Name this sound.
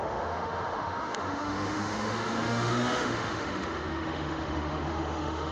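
diesel locomotive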